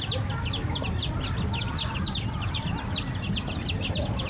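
A brood of newly hatched chicks and ducklings peeping nonstop, many short, high, downward-sliding peeps overlapping, several a second.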